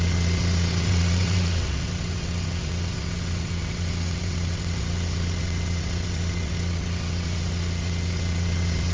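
A motor or small engine running steadily, a constant low drone, with a slight change in its pitch about one and a half seconds in.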